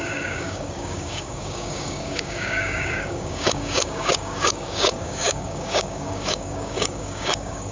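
A hammer tapping a nail into a wooden plank, played in reverse: about a dozen sharp taps, roughly two a second, starting about three seconds in, the last few fainter.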